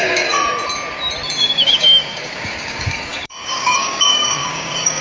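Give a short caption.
A flock of sheep on open pasture, with bells ringing steadily among them and a few short bleats.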